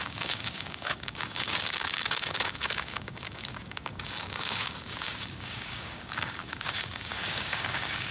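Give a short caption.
Crinkly material being handled close by: irregular crinkling and rustling that comes and goes in patches.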